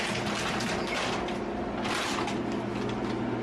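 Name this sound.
paper bag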